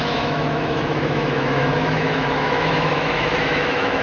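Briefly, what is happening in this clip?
Class 55 Deltic diesel locomotive 55022 'Royal Scots Grey' running its twin Napier Deltic two-stroke engines: a steady, many-toned engine drone.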